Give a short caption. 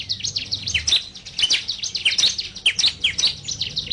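Recorded prinia (ciblek) calls played as a lure.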